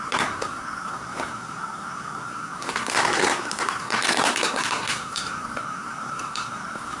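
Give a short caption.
Sealed plastic chip bag of Takis crinkling as it is handled and turned over, in irregular bursts with short pauses.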